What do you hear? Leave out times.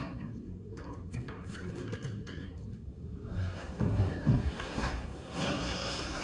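A screwdriver clicks and scrapes inside a chrome bath tap body as the old rubber washer is hooked out: light scattered ticks over a faint steady hum.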